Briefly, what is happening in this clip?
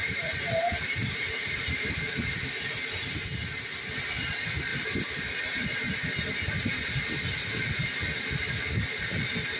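Vacuum cleaner running steadily with a hiss, its hose held up to a hole cut in a drywall ceiling, sucking up the debris.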